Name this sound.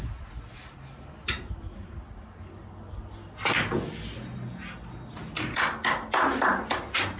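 snooker balls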